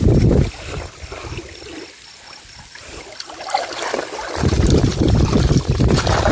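Water splashing and sloshing as a fishing net is hauled up out of a shallow river, with water pouring off it and splashes of wading legs. A brief splash at the start, a quieter spell, then a longer, louder stretch of splashing from a little under four and a half seconds in.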